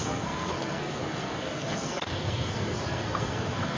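Outdoor ambience: a steady background hiss with faint, short bird chirps and whistles scattered through it, and a single click about two seconds in.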